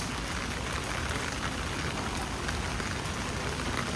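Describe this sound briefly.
Steady rain falling.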